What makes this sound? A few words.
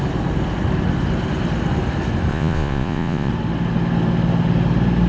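diesel train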